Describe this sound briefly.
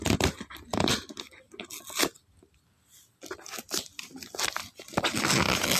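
Gift wrapping paper being handled and torn open by hand.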